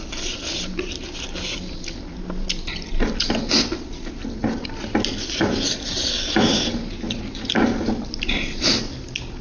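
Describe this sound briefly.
Close-up eating sounds of a man eating rice and beef innards by hand: wet chewing and lip smacks with irregular small clicks, and the squish of his fingers working the rice.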